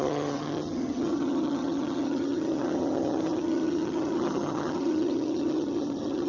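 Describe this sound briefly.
125 cc dirt bike engine running hard at high revs, heard from the handlebars while riding. The pitch sags and climbs back several times with throttle changes.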